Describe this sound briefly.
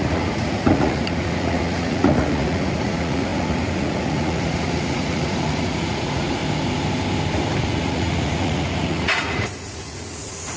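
Automatic finger-joint shaper line running: a steady machine hum with a few sharp knocks.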